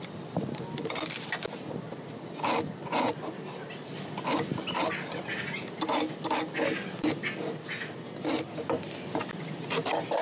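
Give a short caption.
Irregular light clicks and knocks of hand tools on wood: a tape measure, pen and steel square handled against a board on a wooden workbench while it is measured and marked.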